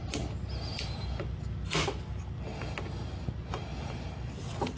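Pliers squeezing a spring hose clamp and working it along a rubber fuel line onto the nipple of a new fuel filter: a handful of sharp metal clicks, the loudest about two seconds in, over a low steady hum.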